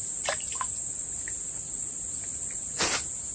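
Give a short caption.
Steady, high-pitched drone of insects, with a handful of short, sharp clicks scattered through it.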